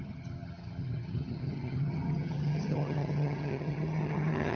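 Car engine running, its pitch stepping up slightly partway through and rising near the end as it speeds up.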